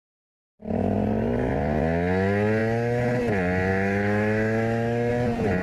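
Motorcycle engine accelerating hard, its pitch climbing, dropping suddenly at a gear change about two and a half seconds after it starts, climbing again, then falling near the end.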